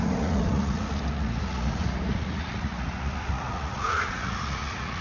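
Steady low rumble of wind buffeting the microphone of a camera carried on a moving bicycle, in strong wind, mixed with road noise. A brief swish about three and a half seconds in.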